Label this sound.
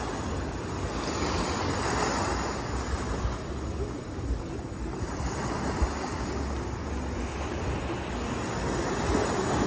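ocean waves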